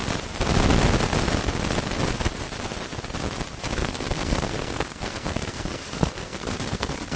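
Fireworks going off in a dense, rapid crackle of bangs, loudest about half a second in.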